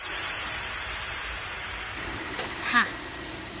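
A steady rushing hiss over a low rumble, machinery noise that sets in just after the start and runs on. A short rising voice-like sound comes about three seconds in.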